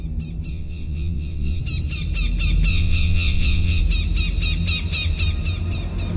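A rapid run of high chirps, about five a second, from a night animal. It swells to its loudest midway and stops near the end, over a steady low rumbling drone.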